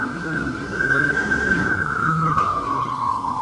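Emergency vehicle siren wailing: a slow rise that peaks about two seconds in, then a long falling glide, over a low rumble that drops away about halfway through.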